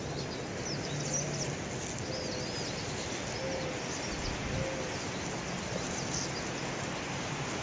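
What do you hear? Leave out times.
Steady outdoor background noise with a low hum, faint scattered clicks and rustles, and a few faint bird chirps.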